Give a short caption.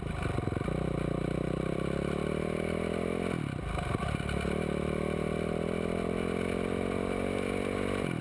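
Quad bike engine heard from on board, accelerating hard through the gears.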